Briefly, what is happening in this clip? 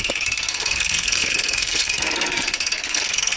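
Mountain bike moving up a dirt trail: steady rumble of tyres on dirt and handling noise, with scattered knocks, under a steady high drone.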